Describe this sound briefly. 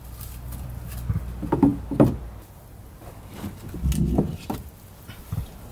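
Scattered knocks, scrapes and rustles of hand work on a wooden bench, coming at irregular intervals, with some footsteps.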